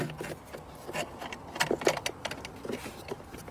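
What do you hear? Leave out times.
Small clicks and rattles of a scooter fuel pump, its rubber fuel hoses and metal spring hose clamps being handled and pushed into place by hand.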